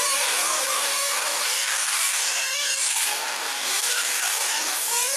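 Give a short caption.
Several 1/8-scale nitro off-road RC buggy engines running at once, many overlapping whines rising and falling in pitch as the cars throttle on and off through the corners and jumps.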